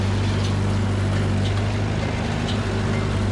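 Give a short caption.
Tractor engine running steadily under load, driving a Massey Ferguson small square baler with a mechanical clatter of knocks.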